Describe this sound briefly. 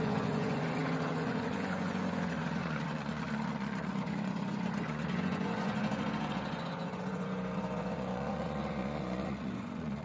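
Johnson 15 hp two-stroke tiller outboard running with its propeller in a test tank of water.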